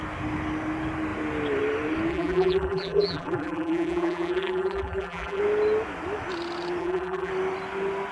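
A distant engine drone whose pitch creeps slowly upward and drops back twice, over a steady background hiss. Faint, short, high bird chirps come about two and a half seconds in and again at the end.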